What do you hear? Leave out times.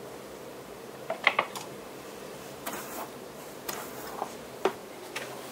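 A scatter of light clicks and taps over faint room tone.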